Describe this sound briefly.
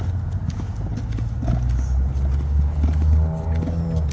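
Someone walking on a concrete sidewalk pushing a pet stroller.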